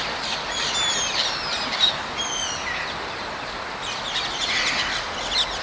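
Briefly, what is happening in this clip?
Background birds calling, monk parakeets and black-headed gulls.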